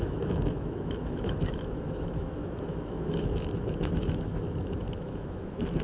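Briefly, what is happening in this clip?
Car driving on a country road, heard from inside the cabin: steady engine and tyre rumble.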